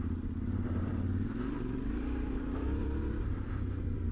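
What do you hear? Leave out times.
Yamaha Ténéré 700's 689 cc parallel-twin engine running as the bike is ridden.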